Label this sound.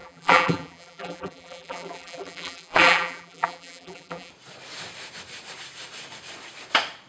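whistling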